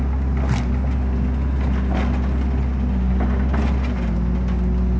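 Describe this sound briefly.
NOE 170-6R skidder's six-cylinder 6.7-litre diesel running steadily while its crane grapple handles hardwood logs, with the logs and branches knocking, cracking and splintering in a scatter of sharp cracks.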